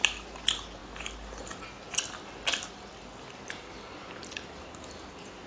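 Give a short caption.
Close-up chewing of fried fish eaten by hand.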